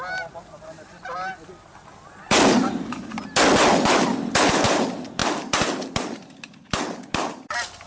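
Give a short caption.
A flock of geese honking overhead.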